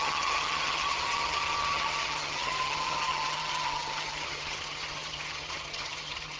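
Arena crowd applauding at the end of a figure skating program, easing off a little toward the end.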